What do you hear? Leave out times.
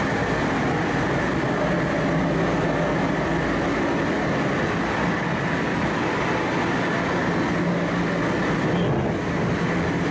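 Cabin running noise of a Tokyo Metro 05 series chopper-controlled subway train at a steady speed: a continuous rumble of the wheels and car, with steady high tones held above it, heard from inside the passenger car.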